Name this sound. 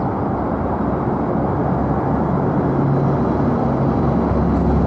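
jet airliner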